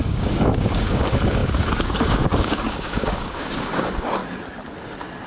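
Mountain bike rolling fast down a frosty dirt trail: tyre rumble and rattle with wind buffeting the camera microphone, dropping off about two and a half seconds in as the bike rolls onto smooth pavement.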